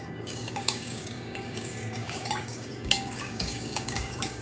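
A spoon stirring tamarind water in a glass bowl, clinking against the bowl with the liquid swirling; a few sharper clinks come in the second half.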